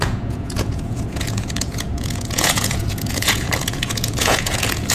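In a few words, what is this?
card pack wrapper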